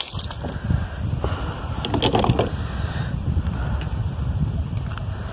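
Scattered small clicks and knocks from a fish and a metal lip-grip being handled aboard a plastic kayak, over a low steady rumble.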